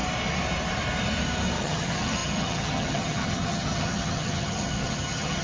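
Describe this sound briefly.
Rover 1S60 gas turbine on a homemade garden tractor running steadily with a jet-like whine and rush.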